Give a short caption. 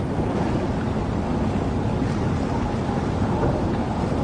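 Powerboat engines running over a steady rush of wind and water.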